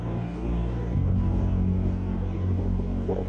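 Low, steady engine drone of the ship KM Logistik Nusantara 4 heard on deck while it gets under way. About a second in, the hum turns louder and deeper with a faint regular pulse.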